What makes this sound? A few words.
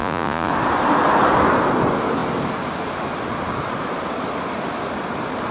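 piling hammer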